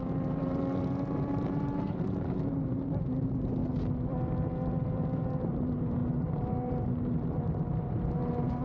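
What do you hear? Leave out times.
Motorcycle engine running at highway speed.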